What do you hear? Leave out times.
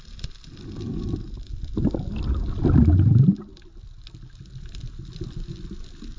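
Muffled underwater water noise picked up through a camera housing.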